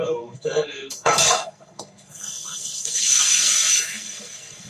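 A metal serving spoon clatters once, loudly, against a skillet of taco meat about a second in. From about two seconds in, the pan gives out a hissing sizzle that swells and then fades away over the next two or three seconds.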